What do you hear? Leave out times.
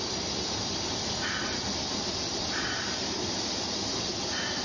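Train running, heard from inside the driver's cab.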